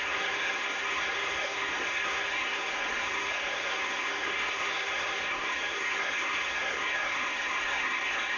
periodic watering of the surface, near village Pesch, at the edge of Garzweiler II coal mining, probably to prevent dust or to compact the soil befor excavating.
(tech: SD702, Audio Technica BP4025)
Erkelenz, Germany